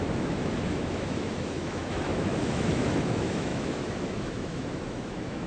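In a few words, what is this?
ocean waves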